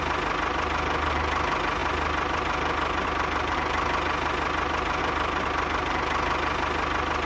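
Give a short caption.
Mini model tractor running steadily, an even, unchanging engine-like hum.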